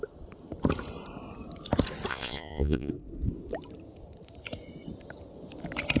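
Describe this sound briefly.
Sea water sloshing and gurgling around a camera at the water's surface as it dips under and comes back up. The sound is a muffled low rumble broken by many small knocks and splashes.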